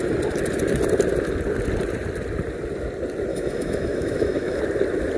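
Meepo Mini 2 electric skateboard on Cloud Wheels rolling steadily along a sandy dirt trail, a continuous rumble of wheels on rough ground, with one sharp click near the end.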